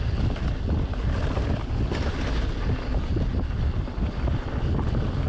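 Wind buffeting the microphone as a mountain bike runs downhill over a rough trail, with a steady low rumble and scattered short knocks and rattles from the tyres and bike.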